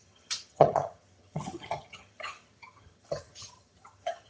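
A dog chewing a treat, with irregular short wet smacks every half second or so.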